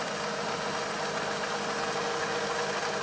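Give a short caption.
Farm tractor's diesel engine running steadily under load as it pulls a Kobashi levee-plastering machine, whose rotor churns and packs mud into the paddy bank.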